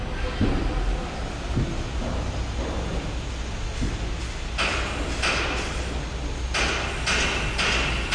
The Construction Site of the new and really huge "Sparkasse" (Bank) Building is a mess of really nice Working activities
Ulm, Germany, 28 March 2014